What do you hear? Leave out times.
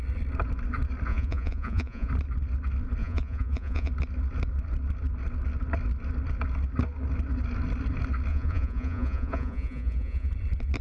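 Mountain bike rolling fast over a dirt trail, heard from a camera mounted by its knobby rear tyre: a steady deep rumble from the tyre and frame, with frequent small knocks and rattles over bumps.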